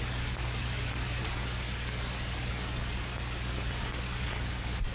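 Steady hiss and low mains hum of an old film soundtrack, with a few faint scattered clicks and a soft thump near the end.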